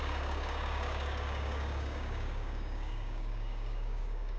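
Diesel engine of a semi-trailer truck idling: a steady low rumble that shifts slightly about halfway through.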